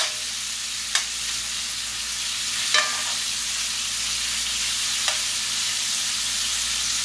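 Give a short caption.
Pork chunks and sliced smoked sausage sizzling steadily as they brown in hot lard in a cast-iron pot. A metal spoon stirring them scrapes and clicks against the pot now and then, mostly in the first two-thirds.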